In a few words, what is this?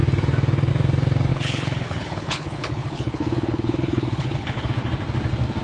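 engine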